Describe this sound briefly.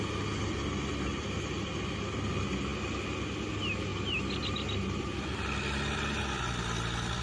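Kubota M6040SU tractor's four-cylinder diesel engine running under load while it drives a rotary tiller through wet mud.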